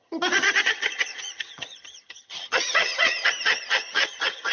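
High-pitched giggling laughter in quick bursts, starting a moment in, easing off about two seconds in, then coming back louder.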